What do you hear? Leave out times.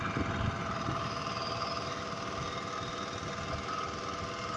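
A small engine runs steadily with an even hum.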